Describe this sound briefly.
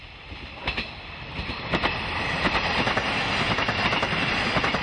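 KiHa 40-series diesel railcar passing close by: engine and wheel noise swells.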